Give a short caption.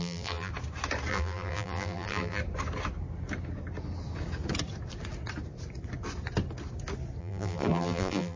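Small plastic clicks and taps of blade fuses and a fuse extender being pulled from and pushed into a truck's under-hood fuse box.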